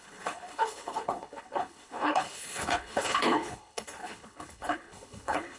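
A hinged, segmented anode rod scraping and knocking against the rim of a water heater's top anode port as it is fed down into the tank, in irregular bursts with brief metallic squeaks and rings.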